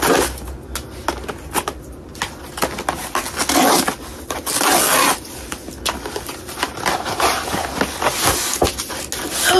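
Large paper mailer envelope being torn open by hand: short ripping sounds near the start and twice more about four and five seconds in, with paper rustling and small clicks between.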